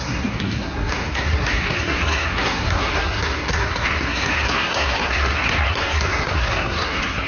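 Audience applauding, many hands clapping; it swells about half a second in and dies away near the end.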